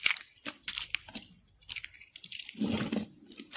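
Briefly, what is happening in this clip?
Brittle soap shavings being crushed and crumbled by hand, a run of irregular crisp crunches and crackles with brief pauses.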